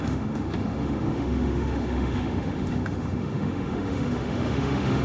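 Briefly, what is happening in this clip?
Eating sounds: chewing, with sharp clicks of a utensil against the plate.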